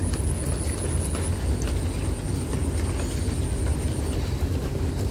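Steady rain falling on large leaves around a bird's nest, a constant low rush with scattered sharp drop ticks.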